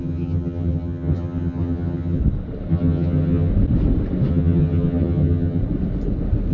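Wind buffeting the microphone: a steady low rumble, with a few faint ticks.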